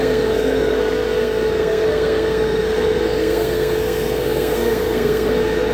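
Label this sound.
fire engine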